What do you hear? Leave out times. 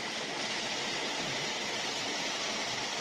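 Shallow forest stream flowing over stones and fallen branches: a steady, even rush of water.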